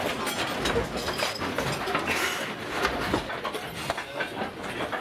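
Crowd hubbub in a packed antique tool shop: many overlapping, indistinct voices, with scattered clinks and knocks of old metal hand tools being picked up and put down.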